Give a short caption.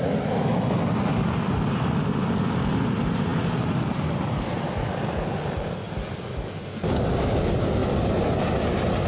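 A large bundle of sparklers burning with a loud, steady rushing hiss. The level and tone change abruptly a few times.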